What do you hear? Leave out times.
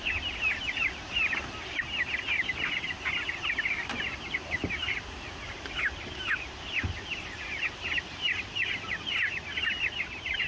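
A flock of young broiler (meat) chickens peeping without a break, many short, high, falling chirps overlapping.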